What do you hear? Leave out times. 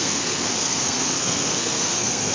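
Rocky mountain stream rushing in white water over boulders: a loud, steady rush of water.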